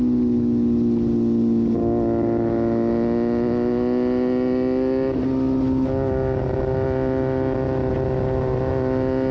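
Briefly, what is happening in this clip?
Small sport motorcycle's engine running hard through an aftermarket exhaust while being ridden: a sustained high note that rises and falls with the throttle and dips sharply a few times, as at gear changes.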